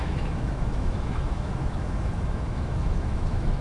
concrete grey (recycling) water basin with agitator
sonic exploration of areas affected by the planned federal motorway a100, berlin.
january 2014
Deutschland, European Union, 9 January 2014